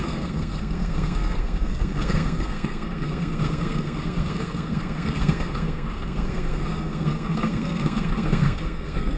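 Steady rolling noise of a gravity luge cart's wheels running downhill on a wet asphalt track, with wind buffeting the microphone.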